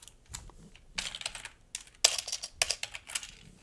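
Computer keyboard typing: a quick, irregular run of keystrokes as a short word is typed in.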